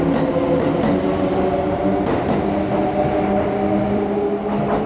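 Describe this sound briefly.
Kintetsu electric train moving through the station: a steady electric motor whine under irregular clacks of the wheels over rail joints.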